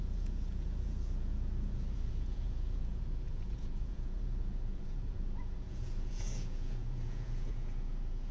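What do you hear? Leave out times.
A car running, heard from inside the cabin: a low steady rumble, with a few faint clicks.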